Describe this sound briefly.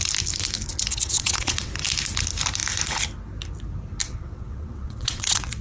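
Plastic candy wrapper being crinkled and twisted open in many short rustles.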